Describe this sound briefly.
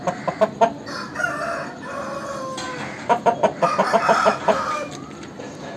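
Chickens clucking in repeated short runs of quick calls, with a rooster crowing.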